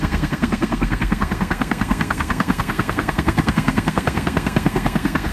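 Helicopter overhead, its rotor beating in a fast, steady chop of roughly a dozen beats a second.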